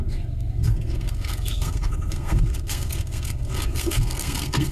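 Steady low rumble of a car's engine and tyres heard inside the cabin while driving, with a couple of short louder sounds about halfway through and near the end.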